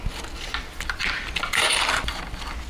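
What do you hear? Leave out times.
Hand tools and parts being handled while a 12-speed bicycle drivetrain is fitted: sharp metal clicks and scrapes of chain pliers on the chain and of a shift cable and housing being worked.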